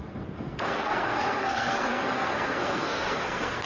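Ice hockey arena sound: a steady hiss of rink and crowd noise that starts abruptly about a second in, with a single sharp knock near the end.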